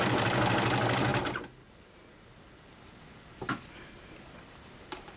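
Janome serger stitching through a terry-towel seam, then stopping about one and a half seconds in. A single sharp click follows a couple of seconds later, with a fainter one near the end.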